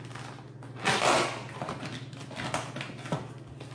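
A blade cutting through the packing tape along the top seam of a cardboard box, with one loud rasping slice about a second in, followed by several short clicks and scrapes of the blade against the cardboard.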